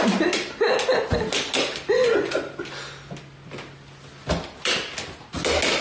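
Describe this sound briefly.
People laughing and making wordless exclamations, broken by several sudden knocks that fit a dog jumping and landing on a wooden floor.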